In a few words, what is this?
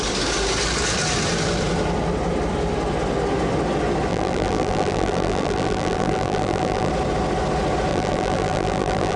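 diesel locomotive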